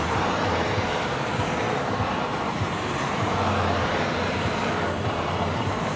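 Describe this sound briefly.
Handheld propane torch burning with a steady hiss, swelling and easing slightly as the flame is swept over freshly poured epoxy resin to pop the bubbles in its surface.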